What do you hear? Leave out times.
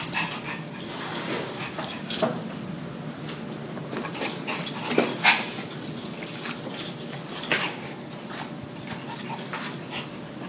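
Chihuahua begging, whining and wheezing in short bouts through the first part.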